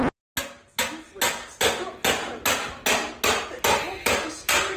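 Sharp, evenly spaced impacts, about two and a half a second, starting about half a second in, each quickly dying away.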